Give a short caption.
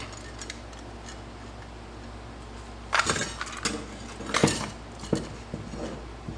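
Metal clinks and clanks of TH350 automatic transmission internals, clutch drums and gears, being pulled from the case and set down on a steel bench.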